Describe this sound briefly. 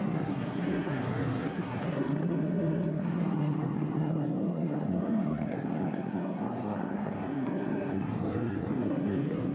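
Many small motorcycle and scooter engines running close by in slow, dense traffic, rising and falling in pitch as riders ease the throttle on and off.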